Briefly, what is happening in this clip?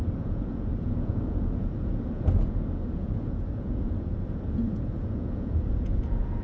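Steady in-cabin road noise of a car cruising on an expressway: a low rumble of tyres on the pavement and engine, with a few light knocks.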